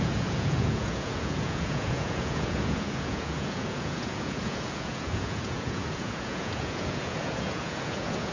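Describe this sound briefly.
Steady rain with low rolls of thunder swelling up several times.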